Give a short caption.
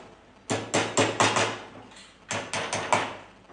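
Small hammer tapping the pins that fix brass rosettes onto a mini cannon's carriage. The light, sharp taps come in four quick bursts of three to six.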